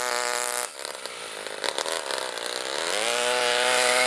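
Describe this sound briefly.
Single-cylinder O.S. FS-26S four-stroke glow engine with a ported head and a homemade exhaust header, in a 1/8-scale RC buggy, revved hard in repeated bursts as the buggy runs. Its pitch climbs with each burst of throttle and drops off between them.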